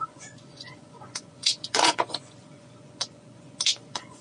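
A handful of sharp clicks and taps from makeup compacts and packaging being handled and set down, the loudest about two seconds in.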